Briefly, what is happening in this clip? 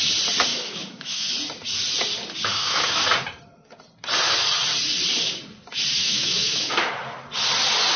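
WLToys K969 mini RC drift car's small electric motor and drivetrain whirring in repeated bursts of throttle, with its tyres sliding across a rubber mat.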